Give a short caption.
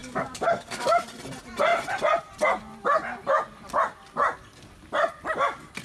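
A dog barking over and over in quick runs of short barks.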